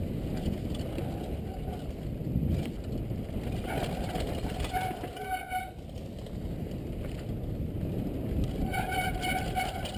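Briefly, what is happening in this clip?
Wind buffeting a helmet-mounted camera over the rumble and rattle of a downhill mountain bike running fast on a dry dirt and gravel trail.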